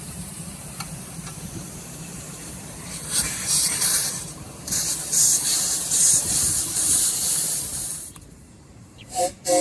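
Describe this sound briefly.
Ridable live-steam model of a 4-6-2 Pacific, diesel-fired, starting away under a steady low rumble.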